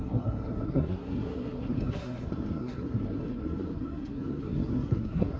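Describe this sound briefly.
Floatplane propeller engine running steadily, a constant droning hum.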